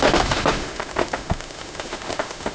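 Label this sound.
wood fire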